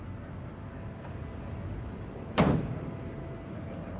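The upward-hinged door of a Rapier Superlite SLC supercar being pulled down and shut, closing with a single sharp thud about two and a half seconds in.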